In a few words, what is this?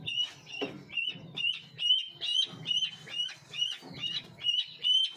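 duckling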